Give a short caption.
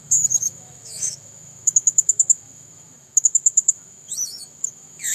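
Male blue-crowned hanging parrot calling busily.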